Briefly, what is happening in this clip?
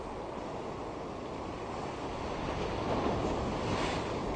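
Sea waves breaking and washing against shoreline rocks in a steady roar of surf, swelling a little louder a couple of times.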